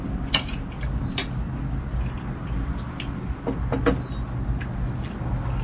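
A metal spoon clicking a couple of times against a plate, then a few light knocks as the plate is set down on a wooden railing, over a low steady background rumble.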